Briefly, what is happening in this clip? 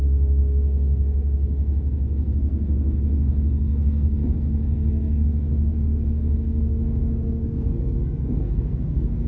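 Class 172 Turbostar diesel multiple unit's underfloor diesel engine and ZF transmission under power, heard inside the carriage: a deep, steady rumble with a whine that rises in pitch as the train gathers speed.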